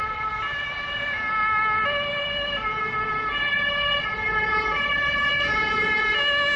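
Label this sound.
ambulance siren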